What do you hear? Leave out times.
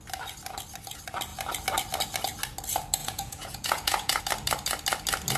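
Metal spoon stirring cocoa in a stainless steel milk jug, clinking rapidly and evenly against the jug's sides.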